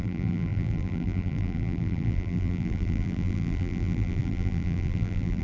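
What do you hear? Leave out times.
Cabin noise of a Boeing 737-800 on descent, heard from a seat over the wing: the CFM56-7B engines' steady low roar mixed with rushing airflow, and a thin steady whine above it.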